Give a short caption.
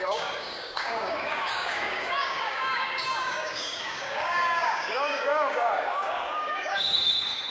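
Basketball game sounds in a large gym: a ball dribbled on the hardwood, with players and spectators calling out.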